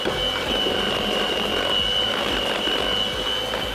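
Electric hand mixer running steadily with a constant high whine, its beaters creaming ghee and powdered sugar in a glass bowl.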